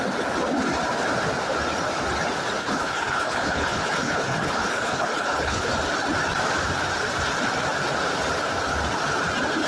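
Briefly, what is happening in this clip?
Steady rushing of a fast river running over rocks.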